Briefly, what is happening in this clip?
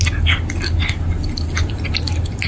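Cat licking and chewing at a Dreamies meaty cat-treat stick held out to it.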